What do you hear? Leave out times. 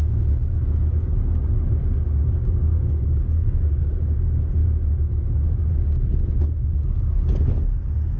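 Audi car being driven: a steady low rumble of engine and road noise.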